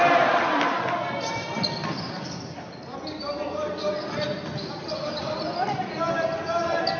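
Live basketball game sound from the court: a ball bouncing on the floor amid players' and crowd voices echoing in a large sports hall. It starts abruptly.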